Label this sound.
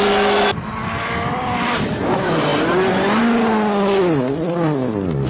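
rally car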